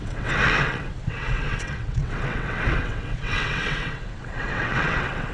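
A tree climber breathing hard, several loud breaths in and out about a second apart, over a faint low rumble.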